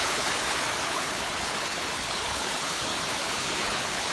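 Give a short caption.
Shallow surf breaking and washing in over flat sand: a steady, even hiss of waves.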